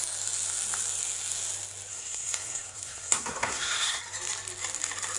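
An egg frying in hot oil in a black kadai, sizzling steadily. A metal spatula scrapes under it a little past the middle as it is lifted from the pan.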